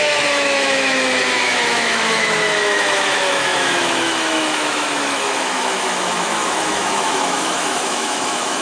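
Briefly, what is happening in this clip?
Hitachi thickness planer running at full speed with a high whine as a board is fed through its cutter head.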